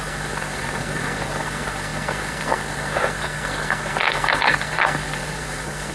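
Steady low hum and faint crackle from an old Super 8 projector's optical sound track, with a quick run of four sharp clicks or knocks about four seconds in.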